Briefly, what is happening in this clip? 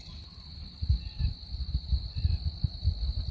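A steady, high-pitched chorus of insects.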